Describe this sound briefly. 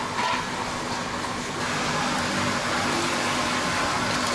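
Chive cakes deep-frying in hot oil.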